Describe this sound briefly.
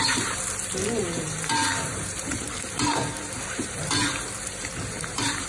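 Stir-frying in a wok.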